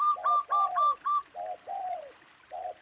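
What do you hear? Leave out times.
Zebra dove (local perkutut) singing: repeated phrases of quick cooing notes, with a few longer even runs of notes and short pauses between phrases.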